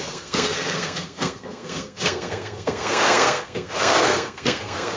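Packing tape being picked at and peeled off a cardboard shipping box, with scratchy rasps, small clicks and cardboard handling noises; two longer rasping pulls come about three and four seconds in.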